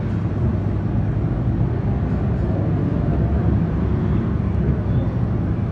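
Steady low rumble of restaurant background noise, with no distinct events standing out.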